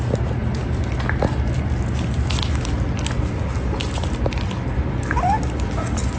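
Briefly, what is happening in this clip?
Six-week-old schnauzer puppies squeaking and whimpering briefly as they play.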